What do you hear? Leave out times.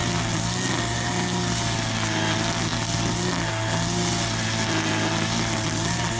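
Petrol string trimmer (brush cutter) running at high speed while mowing grass, its engine pitch wavering up and down as the cutting head sweeps through the grass.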